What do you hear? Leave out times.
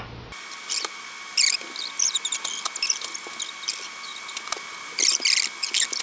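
A single click.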